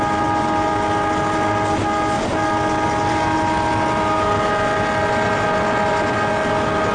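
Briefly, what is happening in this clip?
Alco WDM3D diesel locomotive's horn sounded over the steady noise of the engine and wheels on rail at speed, heard from inside the cab.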